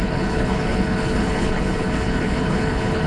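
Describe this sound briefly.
Boeing 737 cabin noise on the ground after landing: a steady low rumble from the airframe and idling jet engines, with a few steady tones humming over it.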